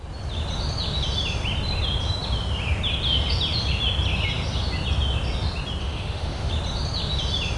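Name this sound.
birds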